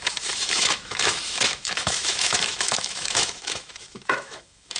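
Papers rustling and crinkling with irregular sharp clicks and taps, as documents are handled and rummaged out of a wooden box; the sounds thin out near the end.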